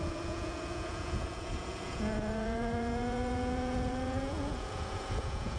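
Wind buffeting the handlebar-mounted phone's microphone as a Razor electric dirt bike with a 48 V 2 kW brushless motor kit is ridden at speed. About two seconds in, the motor's whine comes up and rises gently in pitch for a couple of seconds as the bike accelerates, then drops away.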